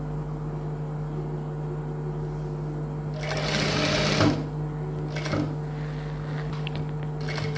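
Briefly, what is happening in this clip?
Industrial lockstitch sewing machine stitching in several short runs.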